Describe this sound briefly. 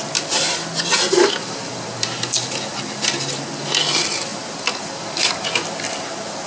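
Handling noise from a plastic modem router being turned over in the hands: soft rustling scrapes with scattered small clicks and taps.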